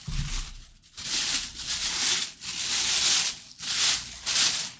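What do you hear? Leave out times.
Clear plastic bag crinkling and rustling in repeated bursts as the football helmet inside it is handled and turned. A few dull low thuds mark the helmet being bumped or set down.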